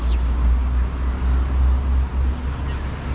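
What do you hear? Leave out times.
Wind buffeting the microphone in a steady low rumble, with faint shouts from players on the football pitch now and then.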